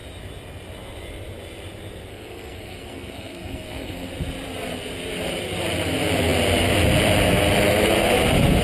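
Tarot T960 hexacopter's six electric motors and propellers whirring, growing steadily louder as it flies in and passes overhead. It is loudest about three quarters of the way through, then eases off slightly.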